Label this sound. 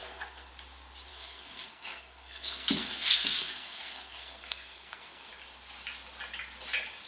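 dog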